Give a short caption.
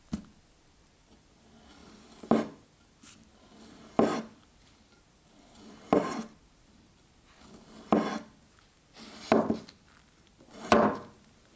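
A sharp kitchen knife slicing a grape into thin rounds on a wooden board.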